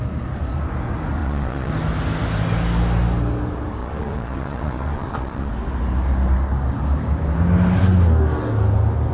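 Road traffic: motor vehicle engines running and vehicles passing, with the loudest pass about seven and a half seconds in.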